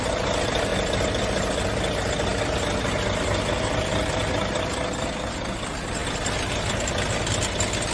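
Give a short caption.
Mercedes-Benz OM 501 LA V6 turbo diesel of an Actros truck idling steadily, heard close up at the engine bay.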